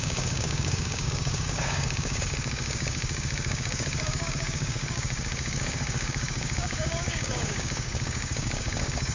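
Trials motorcycle engine idling steadily, a low even rumble.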